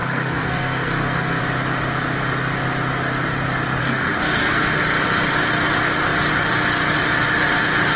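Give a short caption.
Pressure washer engine running steadily, with the hiss of a surface cleaner spraying concrete.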